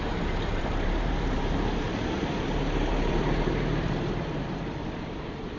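Steady background noise with a faint low hum in the middle, slowly fading toward the end.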